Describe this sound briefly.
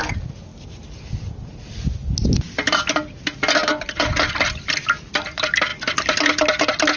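Liquid being poured into a container, in two spells.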